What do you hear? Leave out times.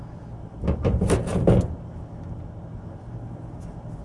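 Hands working electrical wires and a wire connector.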